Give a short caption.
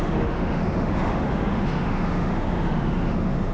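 Steady low drone of a Nankai Ferry car ferry's engines running as it berths, mixed with wind buffeting the microphone on the open deck.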